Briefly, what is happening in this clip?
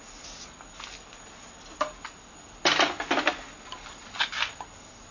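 Short bursts of clattering knocks and clicks as a small paint roller is handled against its paint tray and the hive box.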